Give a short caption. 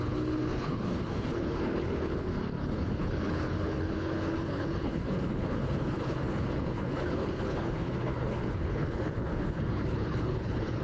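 Motorcycle engine running steadily at road speed under a rush of wind noise, its note holding with small rises and dips.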